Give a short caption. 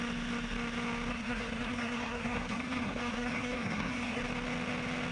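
Race car engine at full throttle heard from the cockpit with heavy wind rush.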